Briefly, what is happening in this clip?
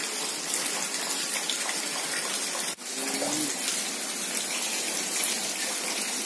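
Steady hiss of water.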